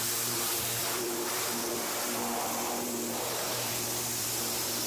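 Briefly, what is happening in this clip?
Industrial high-pressure washer (7.5 HP, 250 bar) running with a steady hum, its jet hissing and spattering against a truck's wheel and chassis.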